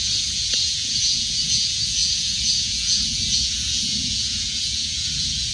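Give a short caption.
Cicadas singing.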